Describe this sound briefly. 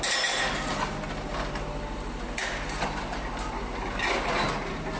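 JCB backhoe loader's diesel engine running, with irregular knocks and clatter as broken paving and soil are tipped into a steel dump truck body.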